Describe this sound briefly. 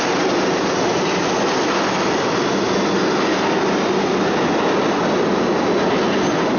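R32 subway train pulling out of the station, its wheels rumbling and clattering over the rails.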